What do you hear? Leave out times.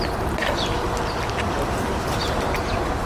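Orange kitten eating wet cat food chunks: faint, scattered wet chewing and licking clicks.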